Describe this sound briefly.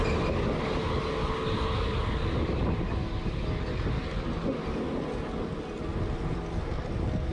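Wind buffeting a handlebar-mounted camera's microphone while a road bike rolls along.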